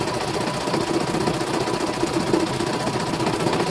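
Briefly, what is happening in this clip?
CNY computerized embroidery machine stitching steadily, its needle running fast while the hoop carriage moves the fabric.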